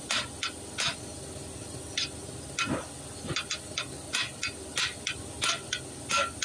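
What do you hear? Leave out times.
Steel hand tools clinking and tapping: sockets and a T-bar wrench knocked together, set down on a concrete floor and fitted to the wheel hub nuts, giving many short sharp metallic clicks at an irregular pace.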